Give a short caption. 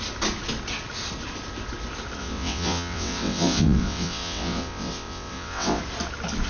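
Light clicks and scuffles of a tiny Yorkshire terrier puppy moving about on a tile floor.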